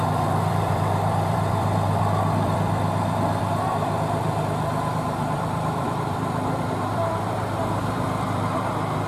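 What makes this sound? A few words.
diesel railcar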